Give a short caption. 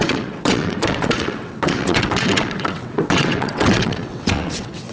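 Irregular sharp knocks and clicks at a wooden door with a metal lever handle, as the handle is worked and a hand presses against the door.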